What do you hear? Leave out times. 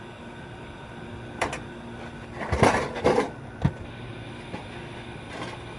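Scattered metal clanks, knocks and rattles from an air-conditioner condenser's sheet-metal cabinet being dismantled by hand, its screws and panels coming off.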